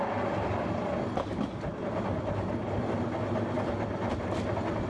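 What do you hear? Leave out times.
Narrow-gauge mine railway locomotive running light along the track, with a steady low hum and a few sharp clicks from the wheels on the rails.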